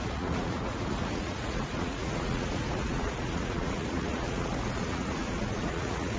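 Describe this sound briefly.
Loud, steady wind buffeting the microphone while riding along a road, with a low steady hum underneath.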